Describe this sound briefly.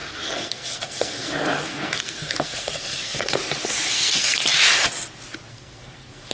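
Paperback book handled close to the microphone: fingers tapping and sliding on the glossy cover.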